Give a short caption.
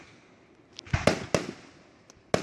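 Fireworks display.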